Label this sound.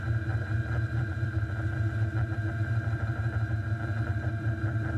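drone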